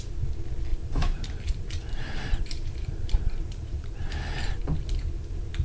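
Plastic joints and parts of a Transformers action figure clicking and snapping as it is handled and transformed: a series of sharp clicks over low handling rumble.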